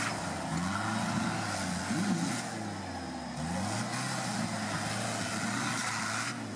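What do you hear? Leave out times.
Toyota Land Cruiser pickup's engine revving up and falling back several times as the truck claws its way up out of a steep ditch off-road.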